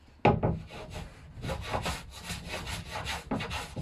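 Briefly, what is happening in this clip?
Several sharp knocks on wood.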